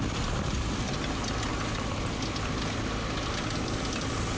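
VW Beetle-based buggy's engine running steadily as the buggy drives along a concrete road, with light rattling ticks in the second half.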